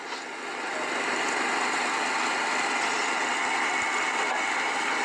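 Excavator's diesel engine running steadily. It grows louder over the first second or two, then holds level.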